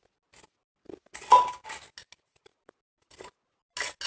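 Snowy crushed ice crunching as it is chewed, with a metal spoon clinking and scraping in a stainless steel cup. Scattered short crunches, the loudest about one and a half seconds in with a brief metallic ring.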